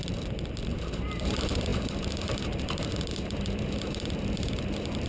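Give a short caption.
Nissan GU Patrol's TB45 4.5-litre straight-six petrol engine running steadily as the vehicle drives on a dirt track: a low engine drone with tyre and wind noise. A few faint short high chirps sound over it.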